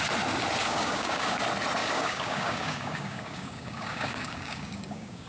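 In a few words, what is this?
dog splashing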